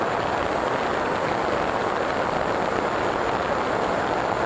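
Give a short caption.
Small electric RC plane in steady cruise, heard from its onboard camera: a constant rush of propeller and wind noise. A thin high whine holds steady above it throughout.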